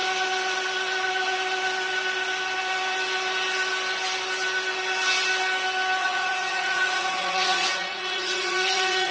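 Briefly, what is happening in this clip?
Router spindle on an industrial robot arm milling a stack of wood panels: a steady high whine with the rasp of the bit cutting wood.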